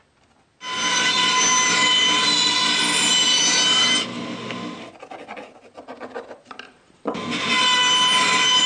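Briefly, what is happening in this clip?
Power saw cutting wood in three long passes, with short knocks of boards being handled between them.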